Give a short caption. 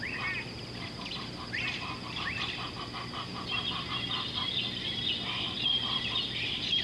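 Wild birds calling and chirping in the bush.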